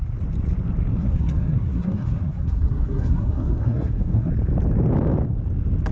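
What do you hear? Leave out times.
Wind buffeting the action camera's microphone as an enduro mountain bike rolls fast down a dirt track, with tyre noise on loose dirt and stones and scattered sharp ticks and rattles from the bike.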